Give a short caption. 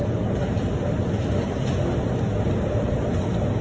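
The running noise of a Miami Metromover car, heard from inside: the rubber-tyred people mover rumbling along its concrete guideway with a motor whine.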